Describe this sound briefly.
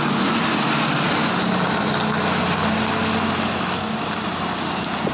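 Highway traffic passing close by: heavy diesel trucks and cars, with a continuous din of engines and tyre noise and an engine drone that rises and falls as each truck goes past.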